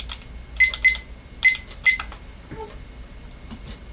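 A handful of sharp, irregularly spaced key clicks, each with a brief high ring, in the first two seconds or so.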